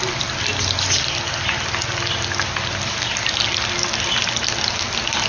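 Breaded pizza rolls deep-frying in hot oil in a pan: a steady sizzle with scattered crackles and pops.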